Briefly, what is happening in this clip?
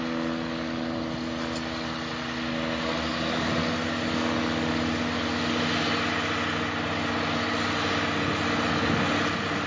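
J.I. Case 2594 tractor's 8.3-litre turbocharged diesel engine running steadily under load while pulling a corn planter, growing louder as the tractor approaches.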